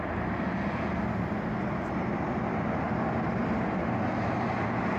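Steady outdoor background noise with a low rumble, like road traffic running without a break.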